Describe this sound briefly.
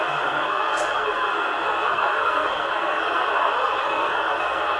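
CRT 7900 CB radio receiving on AM at 27.225 MHz.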